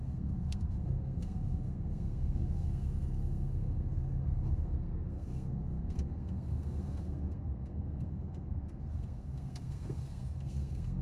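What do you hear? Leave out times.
Car driving, heard from inside the cabin: a steady low rumble of engine and road noise, with the engine note rising and falling a few times as the car pulls away and slows.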